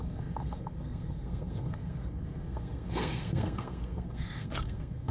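Spyderco Para 2 Wharncliffe blade stroked by hand across a sharpening stone: faint scraping and small ticks over a steady low hum. A louder swish and knock come about three and a half seconds in, and the loudest sound is two or three heavy handling knocks near the end.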